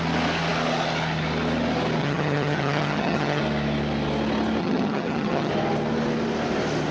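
An engine running steadily, a loud low hum whose pitch steps down slightly about two and a half seconds in.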